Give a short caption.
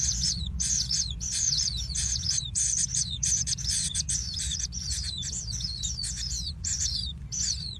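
Kingfisher nestlings giving a dense, continuous chorus of high, rapid chirping begging calls over a low steady hum.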